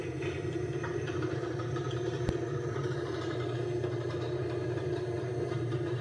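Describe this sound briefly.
Craftsman garage door opener running as it moves the door.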